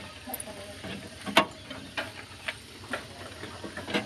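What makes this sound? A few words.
pliers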